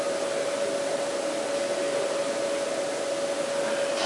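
Steady hiss with a constant mid-pitched hum: background room or recording noise, with no distinct event.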